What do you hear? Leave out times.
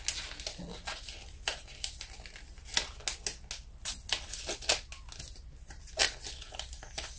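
A small bag or packaging crinkling and rustling as it is opened by hand to get out a small item, with scattered light clicks in between.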